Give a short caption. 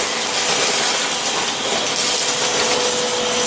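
Miyako 30-litre wet-and-dry drum vacuum cleaner running with a steady whine, its metal wand sucking up paper scraps and small hard seeds from a tile floor. The debris clicks and rattles as it is drawn up the tube.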